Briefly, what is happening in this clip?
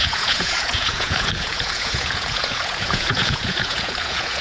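Creek water rushing and gurgling through a gap pulled open in a beaver dam, with splashing as wet leaves and debris are dragged out of the flow.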